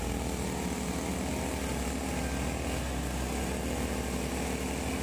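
Komatsu WA120 wheel loader's diesel engine running steadily as the loader drives.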